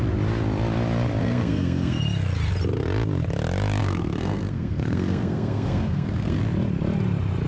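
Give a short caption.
Youth ATV (quad) engines revving up and down as racers ride along a dirt trail, their pitch rising and falling again and again as they pass close by.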